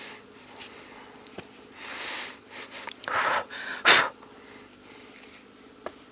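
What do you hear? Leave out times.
Muskrat being skinned by hand and knife.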